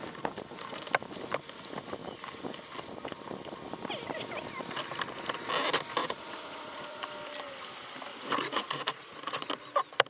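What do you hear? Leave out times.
Double-bladed kayak paddle strokes: the blades dip and splash in the water, with drips and small clicks, in uneven clusters.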